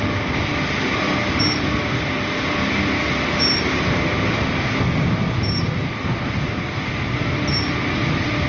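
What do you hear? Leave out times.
Diesel engine of a John Deere 444E wheel loader running steadily as the loader works, a continuous heavy mechanical rumble.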